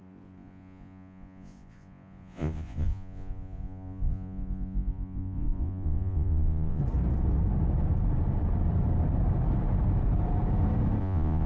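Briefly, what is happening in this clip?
Renault Rafale E-Tech Hybrid 200 driving over rough ground, heard from inside the cabin as a steady low rumble.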